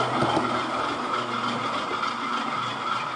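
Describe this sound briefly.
A model railway train running along the track: a steady electric-motor whirr with a light, regular clicking of wheels over the rail.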